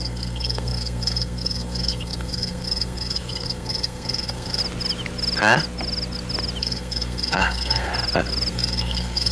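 Cricket chirping steadily, a regular high chirp about three times a second, with fainter lower chirps now and then over a low steady hum.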